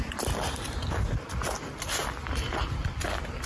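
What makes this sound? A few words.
footsteps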